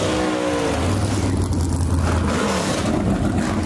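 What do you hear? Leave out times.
Drag-race car engines idling and revving on the starting line, pitch rising and falling.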